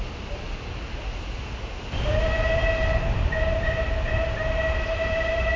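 Whistle of SR Merchant Navy class steam locomotive 35018 British India Line, one long steady note starting about one and a half seconds in and briefly broken twice, over the low rumble of wind on the microphone.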